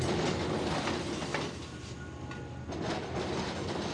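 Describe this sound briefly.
Electric suburban train crossing a level crossing.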